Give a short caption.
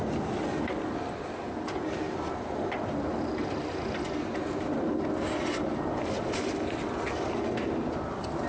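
Rustling and crumpling of a bulky fabric trailer cover being handled and shoved onto a trailer roof, with scattered small knocks and clicks from the aluminium stepladder.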